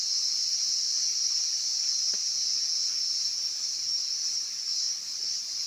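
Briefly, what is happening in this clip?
Steady, unbroken high-pitched drone of insects chirring in the vegetation.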